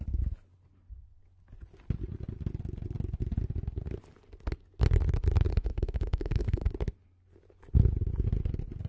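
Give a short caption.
Very fast fingertip tapping and scratching on a soft, dark object held right at the microphone, a dense, dull patter.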